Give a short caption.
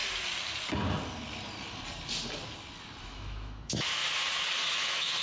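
Angle grinder cutting steel rebar.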